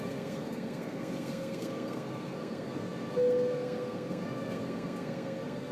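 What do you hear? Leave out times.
Airbus A340-600's four Rolls-Royce Trent 500 turbofans at takeoff power, heard inside the cabin over the wing as the jet lifts off and climbs.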